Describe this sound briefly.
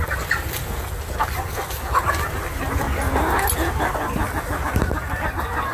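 Flock of domestic chickens, hens and roosters, clucking continually while they feed.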